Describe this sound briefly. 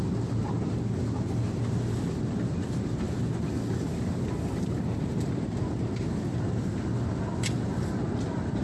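Escalator running: a steady low mechanical hum and rumble.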